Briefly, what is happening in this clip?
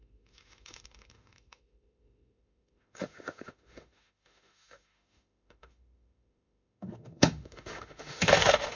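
A run of household handling noises.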